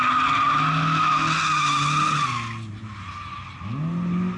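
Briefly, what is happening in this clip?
Lada and BMW E30 rally cars driven hard one after another: each engine revs up and drops back repeatedly through gear changes and lift-offs, with tyre squeal as the cars slide through corners. The sound changes abruptly several times as one car gives way to the next.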